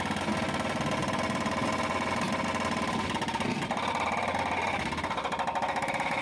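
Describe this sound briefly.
Diesel engines of backhoe loaders running steadily while the backhoe arm digs.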